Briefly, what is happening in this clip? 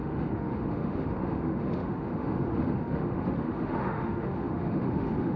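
Nissan Micra K12 cruising at a steady speed, heard from inside the cabin: an even mix of engine and tyre-on-road noise, with occasional faint clicks.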